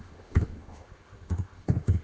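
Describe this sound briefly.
Typing on a computer keyboard: irregular runs of keystrokes with short pauses between them.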